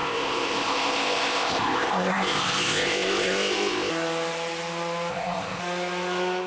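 Race car engine at full throttle going past, its pitch climbing, then dropping sharply about two seconds in, then holding steady as it slowly fades away. The sound cuts off suddenly near the end.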